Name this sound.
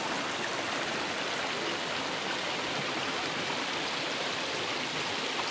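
stream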